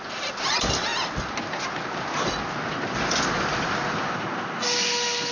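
An old forklift's engine running as it drives, with a single clunk about a second in. Near the end it cuts to a steady hum of sawmill machinery.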